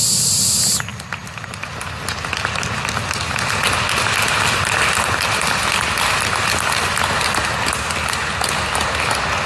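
A small audience clapping, the separate claps of a few people easy to pick out. The clapping starts about half a second in, after a short steady hiss, and grows denser.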